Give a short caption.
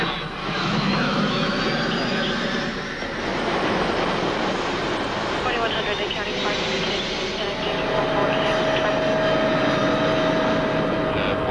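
Helicopter turbine engine and main rotor running.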